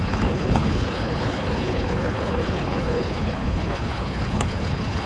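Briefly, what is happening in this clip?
Freight train passing slowly: BNSF diesel locomotives' engines running, with a steady rumble of wheels on the rails and a few faint clicks.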